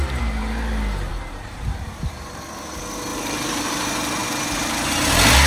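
First-generation Honda CR-V's 2.0-litre four-cylinder engine idling just after starting on a newly fitted starter. There are a couple of short knocks about one and a half seconds in and a louder swell of noise near the end.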